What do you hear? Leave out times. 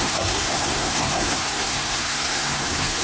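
Steady sizzling hiss of mushrooms cooking down in a hot pan, with a utensil stirring thick polenta in a pot.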